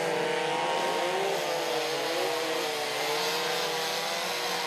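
Chainsaw running at high revs as it cuts into a large log, its engine pitch wavering up and down with the load.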